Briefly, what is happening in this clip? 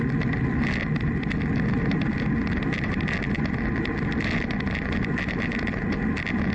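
Steady wind noise buffeting the microphone of a moving action camera, a constant low rumble with a faint steady whine above it.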